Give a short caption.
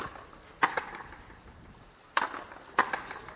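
A frontenis rally: about six sharp smacks at irregular intervals as the rubber ball is struck by the players' strung rackets and rebounds off the frontón wall.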